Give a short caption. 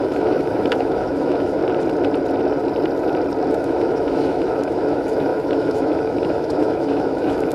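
Steady rushing noise of a bicycle being ridden, wind and tyre noise picked up by a bike-mounted camera, with scattered faint ticks.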